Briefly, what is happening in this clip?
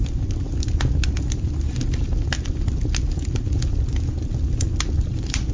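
Wood campfire crackling, with irregular sharp pops over a steady low rumble of the burning fire.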